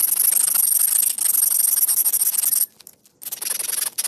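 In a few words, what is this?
metal file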